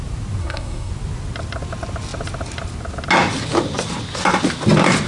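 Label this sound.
hand tools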